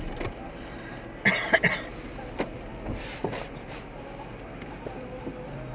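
A person coughing and clearing their throat in short bursts, loudest about one and a half seconds in, inside a car cabin over the low, steady rumble of the idling car.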